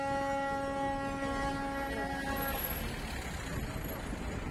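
A car horn blowing one long steady note for about two and a half seconds, then stopping abruptly, over a constant low rumble of traffic and wind.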